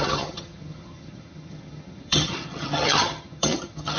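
A file being stroked across the cutting teeth of a chainsaw chain, sharpening dull teeth at a 30-degree angle. It is faint at first, then about four short strokes come in quick succession over the second half.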